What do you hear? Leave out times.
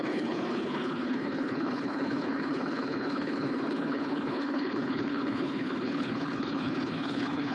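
Remote-control model Leopard 2 tank's sound unit playing a simulated tank engine running, a steady drone whose pitch shifts a few times as the tank drives.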